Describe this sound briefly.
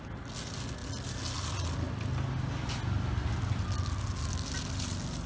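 Wet squishing and rustling as a plastic-gloved hand works glass-noodle stuffing and pushes it into a raw whole chicken, with many small scattered clicks.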